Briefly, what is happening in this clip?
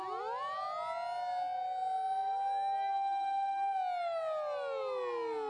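Sirens of several Japanese fire and rescue vehicles on emergency runs, wailing up and down and overlapping one another.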